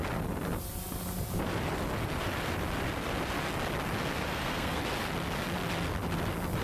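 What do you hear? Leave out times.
Quadcopter drone's propellers buzzing loudly and steadily, with wind noise buffeting its on-board microphone.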